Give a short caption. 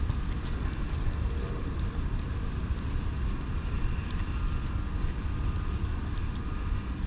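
Steady low rumble of outdoor ambience with a distant engine hum and faint, thin high tones; no single event stands out.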